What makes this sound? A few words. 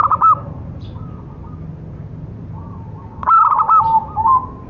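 zebra dove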